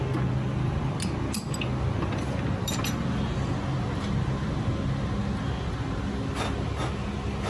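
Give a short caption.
Steady low hum of workshop machinery, broken by several sharp metallic clinks as tools and a brass workpiece are handled at a metal lathe.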